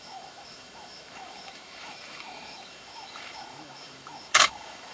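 A single sharp click of a camera shutter about two-thirds of the way in, over faint, regular chirping that repeats about twice a second.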